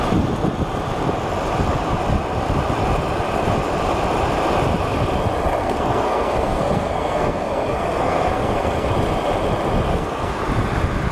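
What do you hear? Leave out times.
Board wheels rolling fast down rough asphalt, a loud steady rolling noise mixed with wind buffeting the microphone.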